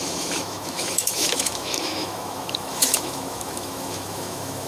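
A steady low mechanical hum, with a few quick ratchet clicks from a torque wrench tightening an engine mount nut, heard about a second in and again about three seconds in.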